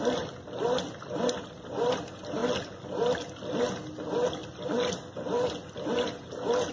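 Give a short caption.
Consul Maré CWL10 top-loading washing machine agitating a soapy load of cleaning cloths.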